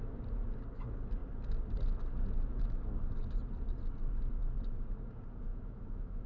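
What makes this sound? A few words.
car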